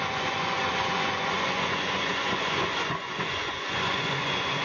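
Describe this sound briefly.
Ronson food processor's motor running at full speed with a steady whine, its blade pureeing soft boiled pumpkin.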